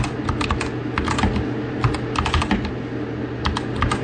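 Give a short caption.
Typing on a MageGee 60% mechanical keyboard: a fast, uneven run of key clicks and clacks, held up as a sound test of the keyboard, over a steady low hum.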